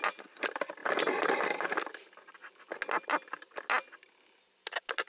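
Plastic sink drain parts being handled and fitted: a run of sharp clicks and knocks, with a stretch of scraping about one to two seconds in.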